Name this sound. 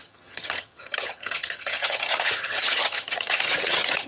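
plastic bag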